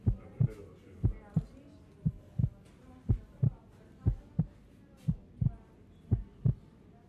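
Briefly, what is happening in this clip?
Heartbeat.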